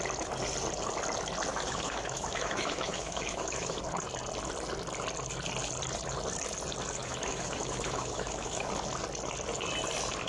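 Meat and tinda curry boiling in a steel pot, the thick gravy bubbling and sputtering steadily.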